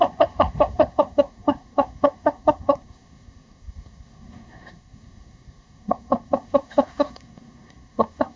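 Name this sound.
chicken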